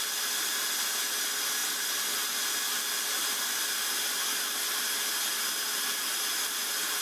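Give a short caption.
Electric drill running at a steady speed, spinning a cork float body on a rod against a strip of sandpaper as it is sanded into shape: a steady motor whine under the rasp of the abrasive on the cork.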